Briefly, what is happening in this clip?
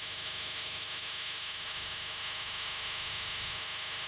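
Steam hissing loudly and steadily from a pressure cooker's vent as the whistle weight is lifted with a spoon to let the pressure out.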